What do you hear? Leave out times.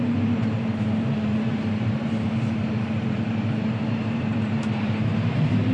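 John Deere 6R tractor's engine running steadily, heard from inside the cab.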